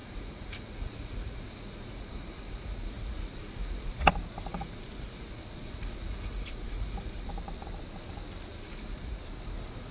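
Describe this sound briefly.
Insects trilling steadily in one continuous high drone.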